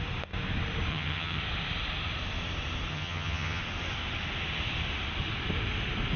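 Jet engines of an Air India Airbus A320-family airliner running on the runway: a steady rushing hiss with a low rumble.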